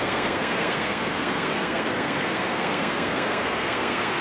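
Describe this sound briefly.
Steady static hiss of video snow on an old VHS tape.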